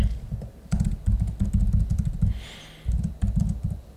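Typing on a computer keyboard: quick runs of keystrokes, with a short pause a little past halfway.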